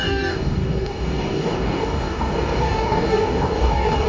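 A group of diesel-electric freight locomotives running light passes close by, engines running with a steady low rumble and a droning tone. A brief high ring comes right at the start.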